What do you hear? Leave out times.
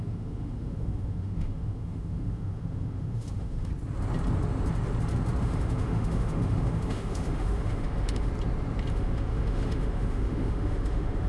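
Daihatsu Wake kei car driving, heard inside the cabin: a steady low rumble of its small three-cylinder engine and the road.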